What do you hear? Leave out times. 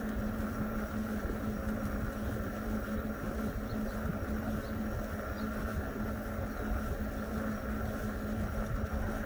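Electric bike riding along a paved street: steady wind and tyre rumble with a constant motor hum.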